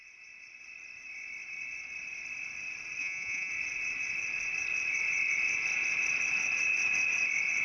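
A steady, high-pitched, insect-like trill that fades in and grows steadily louder throughout.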